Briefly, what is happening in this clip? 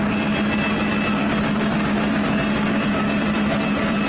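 Sakai ER501F cold milling machine running steadily while it cuts asphalt, a loud continuous machine drone with a strong steady hum.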